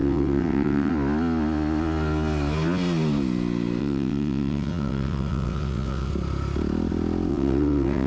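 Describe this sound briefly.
Honda CRF250R's single-cylinder four-stroke engine through a Yoshimura RS9T titanium exhaust, revving hard on a dirt bike ridden around a motocross track. Its pitch climbs and drops again and again as the rider gets on the gas down the straights and rolls off into the corners.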